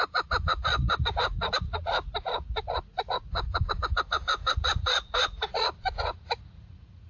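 Chukar partridge calling a long run of rapid chuck notes, about six a second, which stops about six and a half seconds in.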